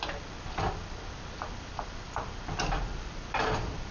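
Wooden spoon knocking and clicking against a small metal saucepan as simmering tangerines are stirred and mashed: scattered light ticks, with one louder knock about three and a half seconds in.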